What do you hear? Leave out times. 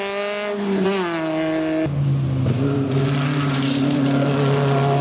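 Off-road race buggy engines running loud and revving, their pitch climbing and dropping with throttle and gear changes. The sound breaks off abruptly several times as one buggy pass cuts to the next.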